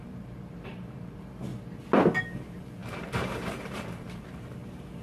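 Tableware clinking: one sharp knock of dishes or utensils about two seconds in, with a brief ring after it. Softer handling sounds and a couple of light clicks follow.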